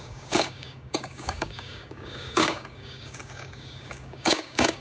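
Sharp, irregular clicks and knocks of plastic and metal as the plastic blower-fan base of an inflatable is handled, its metal snap clips rattling against the housing. There are about half a dozen clicks, the loudest a few seconds apart and two close together near the end.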